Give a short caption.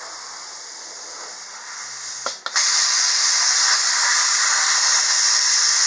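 Electric arc welding on steel.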